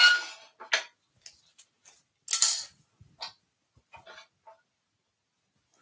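Metal clanks and clinks as a lathe tool rest is set in place, with the lathe switched off: a ringing clank at the start, a click about a second in, another ringing clank about two and a half seconds in, then a few light taps.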